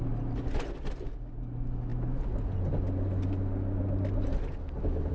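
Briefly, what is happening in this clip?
Nissan Skyline GT-R (BCNR33)'s RB26 twin-turbo straight-six heard from inside the cabin, running quietly with an inner silencer fitted in the exhaust.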